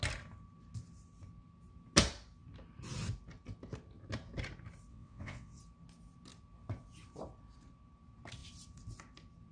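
Sheets of cardstock being handled and positioned on a paper trimmer: paper rustling and sliding, with scattered light taps and knocks and one sharper knock about one and a half seconds in.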